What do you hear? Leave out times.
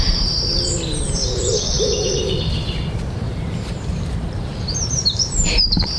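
Small garden birds chirping and singing in repeated high phrases.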